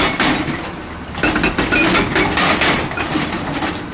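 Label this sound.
hydraulic breaker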